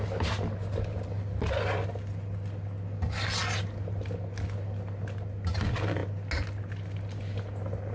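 A metal ladle stirring curry in a large stainless steel pot, scraping along the metal with a few sharp knocks against the pot, over a low steady hum.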